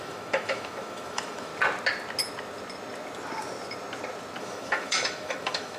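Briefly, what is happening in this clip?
Irregular metallic clinks and knocks of hand tools on the steel head of a Dake press as a badly bent, square-headed pulley bolt is worked loose, with short clusters of clinks scattered through.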